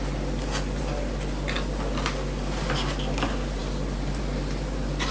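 Light rustles and small clicks of a small cardboard box and its packaging being handled as a brushless RC motor is taken out, a few scattered handling sounds over a steady low hum.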